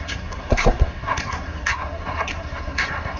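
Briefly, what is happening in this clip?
Sugarcane roller crusher running: a steady mechanical hum with frequent sharp clicks and cracks as cane stalks are fed through the rollers.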